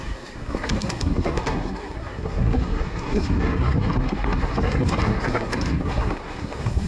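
Mountain bike rolling over a rough dirt and stone trail: tyre noise with frequent rattling knocks from the bike, and wind buffeting the microphone.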